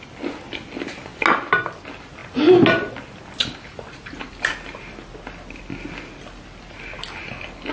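Eating at a table: chewing on chicken feet and rice, with scattered clicks and clinks of a spoon against glass dishes; the sharpest click comes a little under one and a half seconds in and a short cluster of knocks around three seconds.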